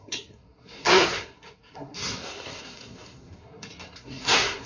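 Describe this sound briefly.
Dry horse feed being scooped and poured into buckets.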